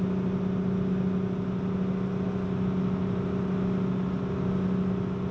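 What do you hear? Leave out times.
Engine of a motorized outrigger boat running steadily under way: a constant low hum over the rush of water and wind.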